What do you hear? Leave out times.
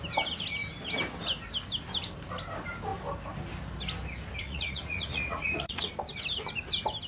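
Many newly hatched chicks peeping in a constant stream of short, high chirps.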